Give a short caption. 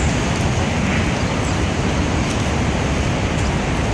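Steady outdoor city ambience: an even, low rumble of distant traffic mixed with wind noise, with no distinct events.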